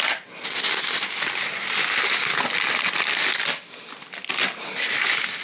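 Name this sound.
bubble wrap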